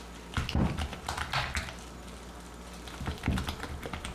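Silicone spatula stirring thickened chocolate fudge mixture in a glass bowl: scraping and knocks against the glass in two flurries, about half a second in and again around three and a half seconds.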